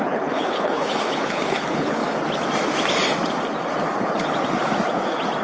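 Steady outdoor background noise with faint, short bird chirps scattered through it.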